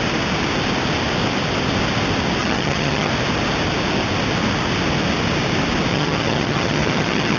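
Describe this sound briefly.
Steady rushing of airflow over a camera mounted on the wing of a Van's RV-4 in flight: an even, unchanging hiss with no clear engine note standing out.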